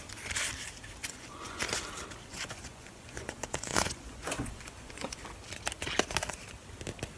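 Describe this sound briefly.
Baseball trading cards sliding and flicking against each other as a stack is thumbed through one card at a time: faint, with short irregular clicks and brief rustles.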